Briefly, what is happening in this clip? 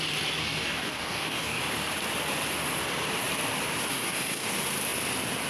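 Roadside traffic with motorcycle tricycles and other vehicles passing one after another, their engines running under a steady hum.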